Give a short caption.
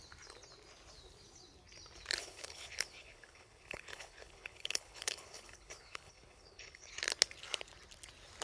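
Cats chewing dry kibble, with irregular sharp crunches, a few of them louder than the rest.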